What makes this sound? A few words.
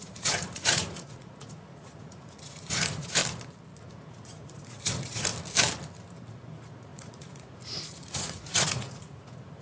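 card pack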